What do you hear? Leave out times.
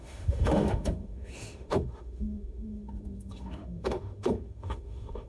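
A handful of knocks and clunks as camp gear is handled on a metal truck tailgate, including a metal mug set down.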